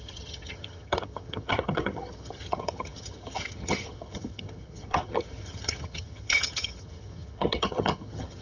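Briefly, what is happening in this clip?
Socket wrench and bolts being worked on a scooter's plastic body panel.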